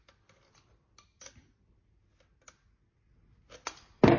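Pincers gripping and turning a thumbscrew on a metal plough plane, giving small metallic clicks and taps, then a louder clunk of the metal plane being handled about four seconds in.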